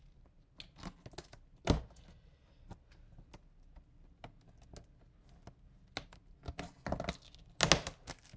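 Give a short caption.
Plastic stretch wrap around a cardboard box being cut and pulled off by hand.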